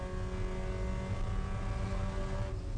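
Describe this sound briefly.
Mazda Miata race car's four-cylinder engine heard from inside the cockpit, held at high revs.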